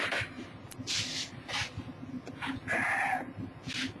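Plastic mixing cups being handled: a few light clicks and taps, a sharper click about a second in, then a brief squeak of plastic rubbing on plastic about three seconds in.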